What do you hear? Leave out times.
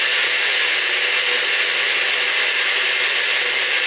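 Nutribullet blender motor running at a steady pitch, blending leafy greens, tangerine and banana with water into a smoothie.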